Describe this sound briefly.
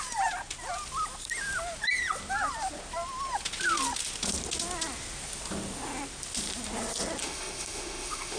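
A litter of Texas Heeler puppies whimpering, squealing and yipping.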